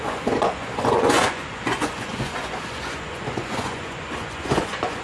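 Books and plastic wrapping being handled in a cardboard box: short plastic rustles and light knocks and scrapes, with the loudest rustle about a second in.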